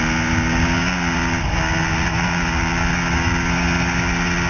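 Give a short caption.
Yamaha YZ426F four-stroke single-cylinder dirt bike engine running under way, heard from the rider's chest. Its pitch dips and climbs again several times as the throttle is worked.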